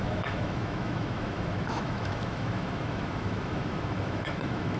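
Steel ladle clinking against a plate as spinach-mutton curry is served: one sharp clink about half a second in and two quick ones close together near the end, over a steady low hum.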